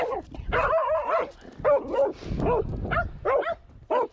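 Hunting dogs barking at a mink they have found, about a dozen short, high barks in quick runs, some overlapping.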